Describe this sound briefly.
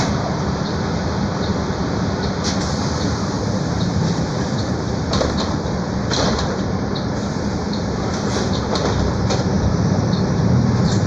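Cabin noise of a Mercedes-Benz O-500 U city bus under way: steady engine hum and road noise with a few short knocks and rattles.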